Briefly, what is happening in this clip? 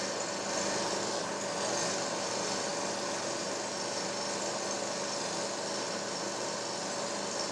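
Film projector running: a steady mechanical whir with hiss and a constant hum.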